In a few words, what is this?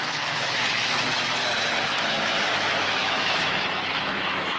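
aircraft engine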